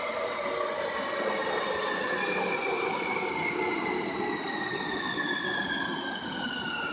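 Two-car Siemens S200 light-rail train pulling into an underground station and slowing, with a whine that falls steadily in pitch and steady rolling noise from the wheels on the rails; a few short high squeals.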